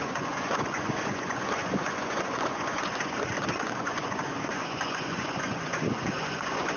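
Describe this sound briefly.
Bicycle riding on concrete: a steady rush of wind on the microphone and rolling noise from a knobby tyre.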